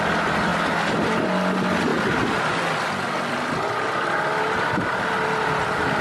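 Small outboard motor running steadily, pushing a dinghy through choppy water, with water slapping at the hull now and then and wind on the microphone.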